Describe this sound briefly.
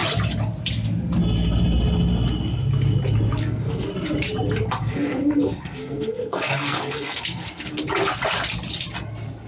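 Water splashing and sloshing in a plastic tub as a hand scoops it over a dog being bathed.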